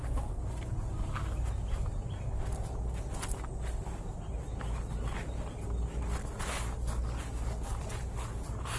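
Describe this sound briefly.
Footsteps and scattered light knocks and clatter of someone moving about on a utility vehicle's cargo bed and handling a plastic water tote, mostly in the first three quarters, over a steady low hum.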